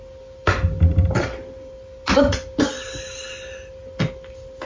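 An open-hand slap on the face, a sharp smack about two seconds in, with a few softer knocks and some rustling around it.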